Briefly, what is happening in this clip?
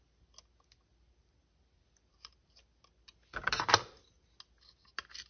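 Handling clicks from a distributor and a screwdriver.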